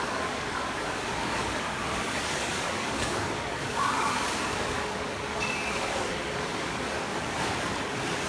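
Water in a partly filled swimming pool sloshing and splashing against the pool walls, a steady rushing wash with a louder surge about halfway through. The water is set moving by the ship rolling in rough seas.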